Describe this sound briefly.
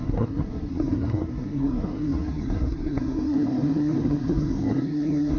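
Outboard motor of a small aluminium fishing boat running at a steady cruising speed, a constant hum holding one pitch, with wind buffeting the microphone.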